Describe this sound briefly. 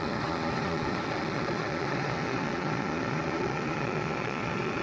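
Machinery of a waste-tyre pyrolysis plant running: a steady mechanical drone of motors and blowers with several held humming tones.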